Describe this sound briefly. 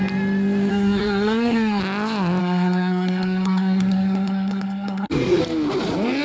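A rally car engine running hard at a steady pitch, with two brief drops and recoveries in revs. After a sudden cut, a car-cross buggy's engine falls and rises in revs through the corners, with a hiss of tyres on the wet road.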